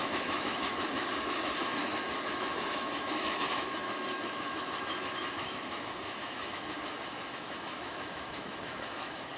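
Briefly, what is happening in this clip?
Covered hopper cars of a CSX grain train rolling past, their wheels running on the rails.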